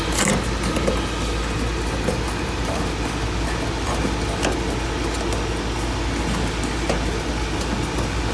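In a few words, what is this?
valve core tool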